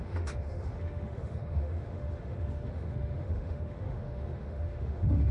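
Airliner flight-deck noise on the ground: a steady low rumble with a faint steady hum. There are a couple of sharp clicks near the start and a loud low thump about five seconds in.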